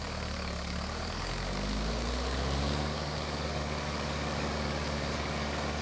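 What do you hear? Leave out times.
Mahindra 575 DI tractor's four-cylinder diesel engine running under the load of a rotavator.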